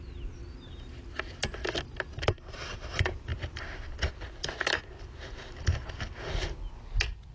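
Irregular sharp clicks and knocks with short bursts of rustling, close to the microphone: a skydiver handling a parachute rig and its hardware after landing.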